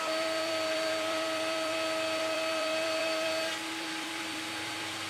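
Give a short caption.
Table-mounted router running at speed with a steady high whine, cutting ash boards fed along its fence; it grows louder with added higher tones several times as the bit bites into the wood.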